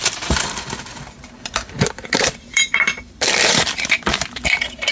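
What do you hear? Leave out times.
Plastic shrink film crinkling as it is peeled off a metal Funko Soda can.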